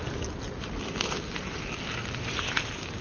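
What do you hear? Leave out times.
Bare hands digging and squelching through wet mud, with many small irregular wet clicks and crackles.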